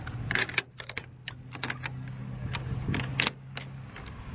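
Metal clicks and clacks of a combination padlock being hooked through the hasp of a trailer door's steel lock bar, snapped shut and its dial turned. A steady low hum runs underneath and stops about four seconds in.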